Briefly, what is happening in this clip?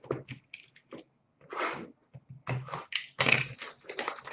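Plastic trading-card pack wrappers crinkling and tearing open, with cards being handled and shuffled, in irregular bursts of rustling.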